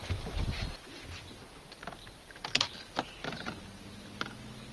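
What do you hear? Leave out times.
A few knocks and clicks of handling aboard a small boat.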